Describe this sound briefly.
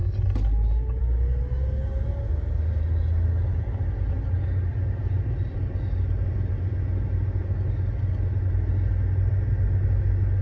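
Toyota Carina on the move, heard from inside the cabin: a steady low rumble of engine and road.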